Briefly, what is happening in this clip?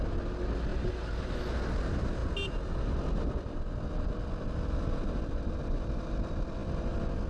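Motorcycle running steadily at highway speed, its engine note under heavy wind rush on the microphone.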